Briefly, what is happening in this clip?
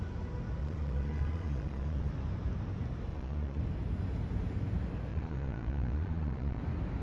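City street traffic.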